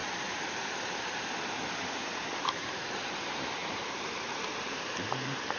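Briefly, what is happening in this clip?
River water rushing steadily over rocks and rapids below a dam spillway, a constant even hiss.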